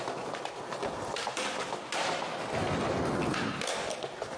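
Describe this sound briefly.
Skateboard wheels rolling on smooth concrete, with many sharp pops, board clacks and landings of tricks.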